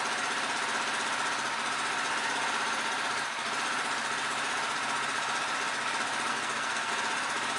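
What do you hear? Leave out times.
Kayo Jackal 200 ATV's single-cylinder four-stroke engine idling steadily, freshly started.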